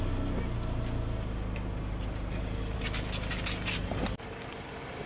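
A car engine hums at low speed while a tyre rolls over small milk packets, with a quick run of crackles and pops about three seconds in. A little after four seconds the hum drops away abruptly to a quieter background.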